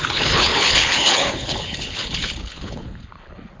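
Traxxas Sledge RC monster truck running on gravel: a loud hiss of tyres and spraying stones with its brushless motor whirring, fading after about two and a half seconds. A low wind rumble on the microphone sits underneath.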